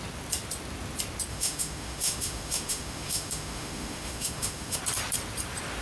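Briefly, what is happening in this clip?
Grooming shears snipping a Maltese's eyebrow hair.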